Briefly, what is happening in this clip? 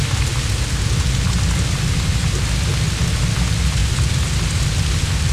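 Heavy rain pouring steadily against windows.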